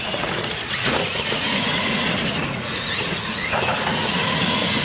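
Two radio-controlled monster trucks accelerating flat out down a dirt strip: a high whine from their electric motors and gearboxes over the rush of the big tyres on dirt, starting suddenly at the launch.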